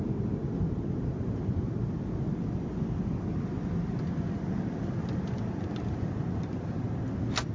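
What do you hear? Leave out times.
Steady low cabin noise of an Airbus A330-200 in flight, the hum of engines and airflow heard inside the passenger cabin.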